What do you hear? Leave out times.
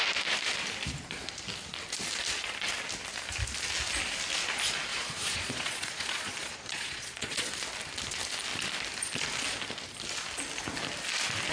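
A scatter of small, light wrapped pieces swept and pushed across a smooth studio floor by hand, making a dense crackling, pattering clatter.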